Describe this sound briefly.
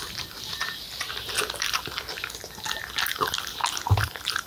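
Miniature schnauzers and West Highland white terriers biting and crunching small hard treats taken from a hand. The sound is faint, close-miked, irregular crisp crunching.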